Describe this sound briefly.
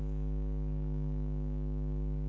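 Steady electrical mains hum: a low buzz with a stack of even overtones that holds unchanged, with no other sound.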